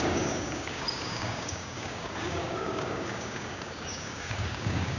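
Boxing-gym training noise: several short, high squeaks of sports shoes on the wooden floor, mixed with dull thuds of gloved punches and footwork during sparring, in an echoing hall.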